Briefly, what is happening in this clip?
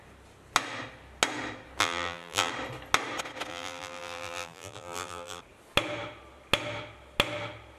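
Hammer tapping metal generator parts, the fan-end housing and the pulley, into place during reassembly.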